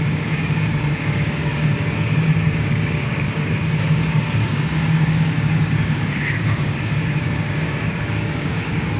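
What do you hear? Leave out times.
Five-layer co-extrusion cast stretch film line running at speed: its motors, rollers and winder make a steady, even machine noise with a strong low hum.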